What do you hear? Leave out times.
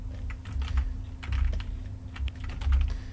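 Computer keyboard keys clicking irregularly, a few presses at a time, over a steady low hum.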